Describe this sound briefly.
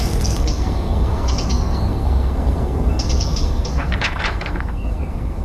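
Forest ambience: scattered short, falling bird chirps over a low steady rumble.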